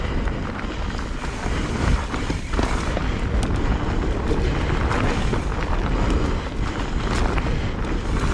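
Mountain bike riding down a wet, muddy trail, heard through a bike-mounted or rider-worn camera: wind rushing over the microphone with tyre and bike rattle, a steady rumbling hiss with scattered knocks.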